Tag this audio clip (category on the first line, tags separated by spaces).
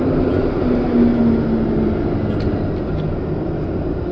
Sound effects > Vehicles
tramway vehicle